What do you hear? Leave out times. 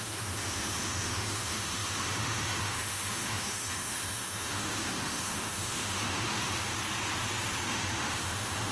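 Train cars rolling past on the rails, a loud, steady wheel-and-rail noise with a low drone underneath.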